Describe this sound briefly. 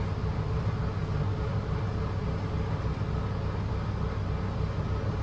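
Cabin noise of a 2017 Gillig Low Floor BRT 40-ft transit bus under way: steady engine and road rumble with a faint steady hum.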